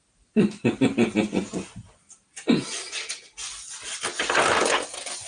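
A man laughs briefly, then a picture book's page is turned with a papery rustle lasting about two seconds.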